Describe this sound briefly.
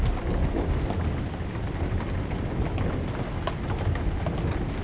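Thunderstorm.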